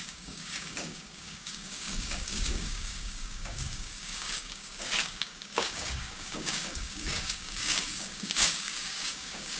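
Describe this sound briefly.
Dry hay crackling and rustling as a bale is cut and pulled apart by hand.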